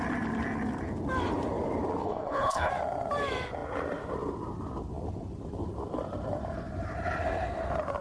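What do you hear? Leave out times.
A monster's roaring over a dense, steady rumble.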